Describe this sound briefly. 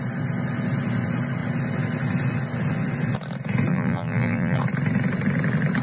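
Electric hand mixer running steadily, its beaters whirring through thick cake-batter filling.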